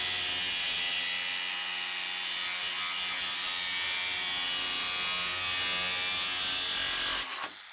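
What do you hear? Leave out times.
Corded Ryobi jigsaw with a metal-cutting blade sawing through a car's sheet-metal hood.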